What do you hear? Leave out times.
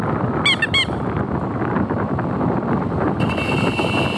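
Wind rushing over the microphone of a helmet-mounted phone on a moving motorcycle.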